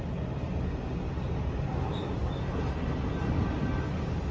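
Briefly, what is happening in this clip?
Hanshin 1000 series electric train with Mitsubishi IGBT-VVVF drive, running at speed and heard from inside the car: a steady rumble of wheels on rail and running gear.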